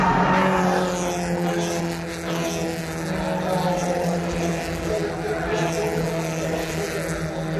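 A pack of Spec Miata race cars (Mazda MX-5 Miatas) running through a corner, the notes of several four-cylinder engines overlapping. One engine note slides down about half a second in, then the pack drones on. The sound changes abruptly near the end.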